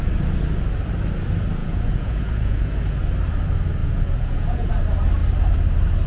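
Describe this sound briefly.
Street traffic: cars, a van and motorbikes passing close by with engine and tyre noise, mixed with passersby talking.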